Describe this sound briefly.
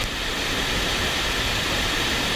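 Steady rushing of a mountain stream's flowing water.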